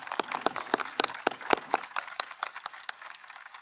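Audience applauding, the clapping thinning out and fading over the last second or so.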